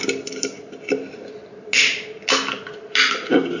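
Aluminium soft-drink can of carbonated Fanta Orange Zero opened by its pull tab: light clicks of fingernails and tab, then a short sharp crack and hiss of the can venting about two seconds in, followed by a couple more clicks.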